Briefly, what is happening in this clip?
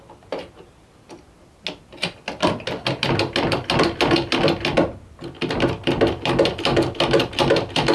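Hydraulic bottle jack being pumped by hand under a log, each stroke of the handle giving a run of metallic clicks. The clicks start faint.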